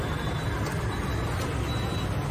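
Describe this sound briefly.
Stainless-steel utensils clinking.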